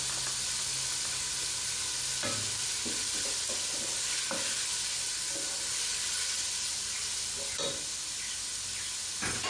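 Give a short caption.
Chicken, onion and grated carrot sizzling in a pot while a wooden spoon stirs them, with scattered knocks of the spoon against the pot.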